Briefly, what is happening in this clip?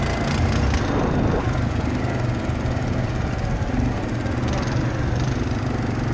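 Off-road vehicle engine running steadily under throttle on a rough dirt trail.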